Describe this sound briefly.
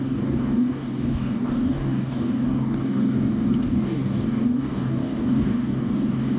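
Mercury OptiMax Pro XS two-stroke outboard running steadily at cruising speed with the boat on the plane, with wind and water rushing past the hull.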